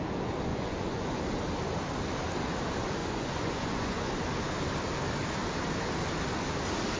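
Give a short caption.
Mountain stream running loudly and steadily, a continuous rush of water close by.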